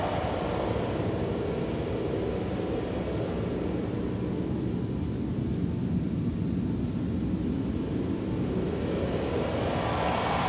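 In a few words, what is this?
sound effect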